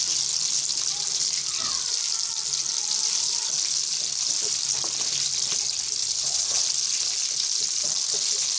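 Chicken pieces deep-frying in hot oil in a pan: a steady hissing sizzle of bubbling oil.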